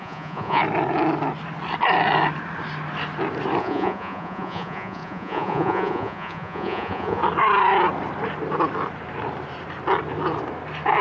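American Staffordshire terrier and puppies growling in play while they tug on a rope toy, a low steady growl with short, louder outbursts breaking in several times.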